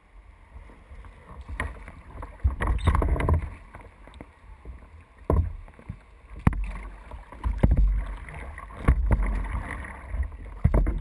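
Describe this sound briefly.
Kayak being paddled on a creek: paddle strokes splashing and water washing against the hull, heard through a camera on the front deck, with irregular knocks and low thumps.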